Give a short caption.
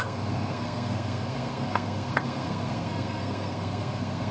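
A pan of pork in shrimp-paste sauce simmering and bubbling over a steady background hum, with a few light taps of a metal spoon against the pan as it is stirred.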